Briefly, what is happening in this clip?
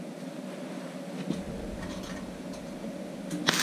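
MIG welder crackling in a series of short bursts as it fills holes in the sheet-steel lower edge of a truck door, each burst a dense sputter of clicks.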